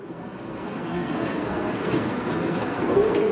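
Domestic pigeons cooing, a low murmur that grows louder over the first two seconds.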